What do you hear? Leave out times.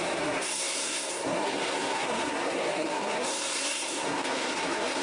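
Forestry harvester head at work: the base machine's engine and hydraulics run steadily.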